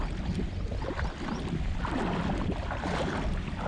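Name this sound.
wind and water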